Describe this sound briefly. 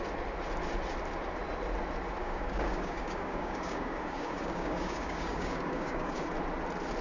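Steady low rumble and road noise of a moving vehicle, continuous at an even level with no distinct knocks or horn.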